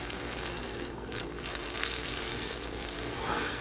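Water sizzling and boiling on a stainless steel plate heated from below by a nine-tip HHO (oxyhydrogen) burner. A steady sizzle that swells briefly about a second in, over a low steady hum.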